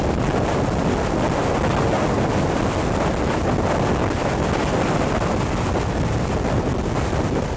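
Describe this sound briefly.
Wind buffeting a microphone held out of a moving passenger train's open window, over the steady running noise of the carriages on the track.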